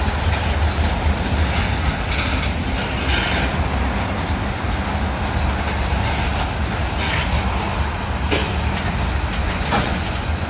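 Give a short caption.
Freight train of covered grain hopper cars rolling past close by: a steady low rumble of steel wheels on the rails, with scattered sharp clicks and clacks.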